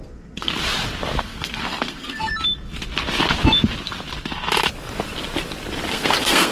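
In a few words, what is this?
handling noise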